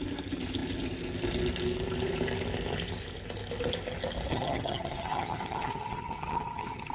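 Warm water poured from a kettle into a glass carafe: a steady splashing pour whose pitch rises as the carafe fills, stopping shortly before the end.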